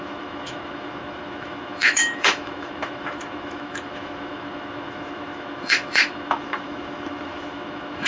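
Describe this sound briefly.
Sharp metallic snaps of side cutters biting through bicycle cable at the stem-mounted shift levers.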